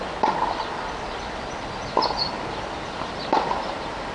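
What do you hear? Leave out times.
Tennis racket strikes on the ball during a rally.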